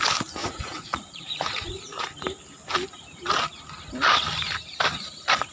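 Footsteps crunching on dry grass and gravel at a walking pace, about one to two steps a second, over a steady high whine in the background.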